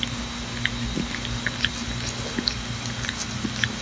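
A domestic cat grooming, licking its paw and face: faint, irregular wet tongue clicks over a low steady hum.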